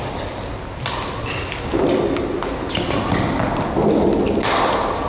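Badminton rackets striking a shuttlecock in a fast doubles rally: a sharp crack about every two seconds, with quieter thuds of feet on the court between them.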